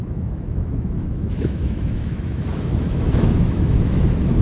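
Surf washing onto a sandy beach, the hiss of the waves swelling twice, with steady wind noise on the microphone.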